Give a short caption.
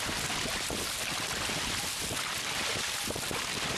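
Steady rush and splash of water from dragon boat paddles and hulls moving at speed, with wind noise on the microphone.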